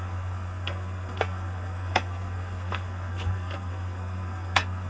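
Light plastic clicks and taps from makeup brushes and a plastic palette case being handled, about seven at irregular intervals, over a steady low electrical hum.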